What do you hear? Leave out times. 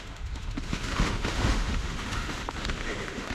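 Mountain bike riding over rough, rocky trail: steady tyre and wind rumble with many small knocks and rattles from the bike.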